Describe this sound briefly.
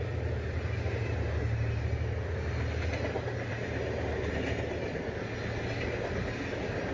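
Passenger train passing at speed behind a diesel locomotive.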